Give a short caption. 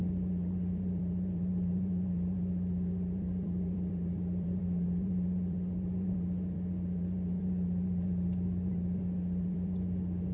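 Fishing boat's diesel engine running steadily, a deep, unchanging drone. A couple of faint clicks come through as reel parts are handled.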